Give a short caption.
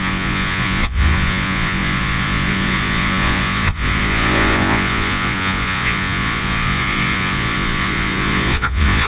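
Off-road motorcycle engine running steadily along a rough dirt track, its note wavering a little with the throttle.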